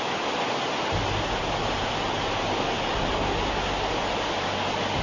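Waterfall rushing steadily, an even wash of falling water heard close up. A low rumble joins in about half a second in.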